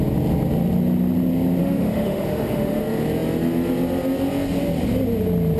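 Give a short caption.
MGB GT V8 race car's Rover V8 engine heard from inside the cabin, running hard on track.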